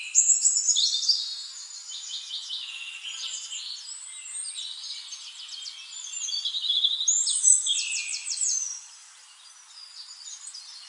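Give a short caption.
Small birds chirping and trilling in short, high-pitched phrases.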